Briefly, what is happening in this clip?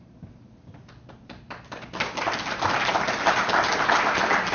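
Audience applauding.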